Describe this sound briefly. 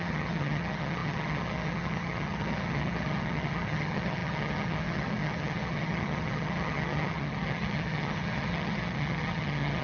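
Airbus H145 twin-turbine rescue helicopter running on the ground: a steady turbine whine over the even rush of the turning rotor.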